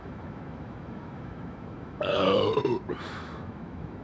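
A man burps loudly about two seconds in, one long burp falling in pitch, then a shorter second one, just after chugging a 40-ounce bottle of malt liquor.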